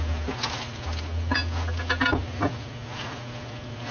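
Light clicks and knocks of the painted steel bars of a brick carrier being handled and set against each other, most of them in a quick cluster near the middle. A low hum runs underneath and stops about two and a half seconds in.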